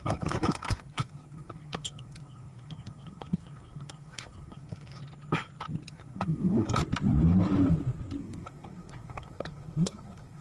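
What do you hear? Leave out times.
Handling noise from wiring work on an amplifier: scattered small clicks, taps and scrapes of wires and a soldering iron.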